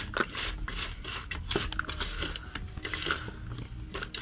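Potting soil and gritty succulent substrate being mixed and filled into a clay pot, with irregular scraping, rustling and small clinks.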